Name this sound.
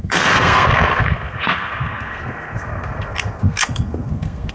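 rifle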